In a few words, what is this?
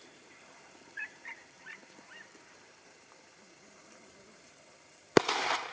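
dog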